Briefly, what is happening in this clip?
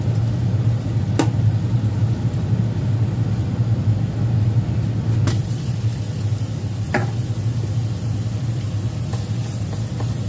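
Minced pork sizzling in a stainless steel wok while a slotted metal spatula stirs and breaks it up.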